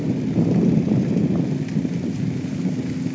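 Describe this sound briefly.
Restored Honda HS80 snowblower engine running steadily under load as it chews through hard-packed plowed snow, with a hiss of thrown snow.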